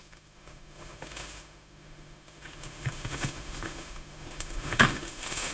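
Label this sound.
rustling leaves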